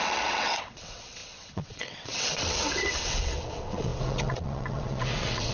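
A heat gun blowing, cutting off abruptly about a second in; after a few sharp clicks, the 2018 Infiniti Q50's engine idles with a steady low hum.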